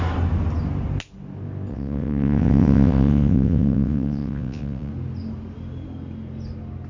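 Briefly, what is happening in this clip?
A motor vehicle engine going by.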